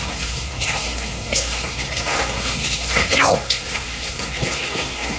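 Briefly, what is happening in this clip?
Running water in the background, steady throughout, with scattered light clicks.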